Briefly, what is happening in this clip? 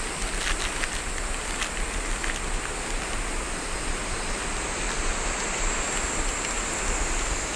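Insects droning at a steady high pitch.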